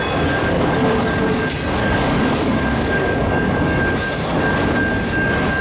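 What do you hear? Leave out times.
Long freight train of boxcars and autorack cars rolling past over a level crossing: a steady heavy rumble of steel wheels on rail, with clusters of sharp clicks from the wheels over rail joints and the crossing. A steady high ringing tone sounds over the rumble.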